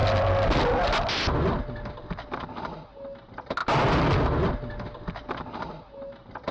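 Car crash heard from inside the crashing car: a loud crunching impact with a falling screech at the start, scattered knocks and clatter, then a second loud crash about four seconds in as the car goes over onto its side.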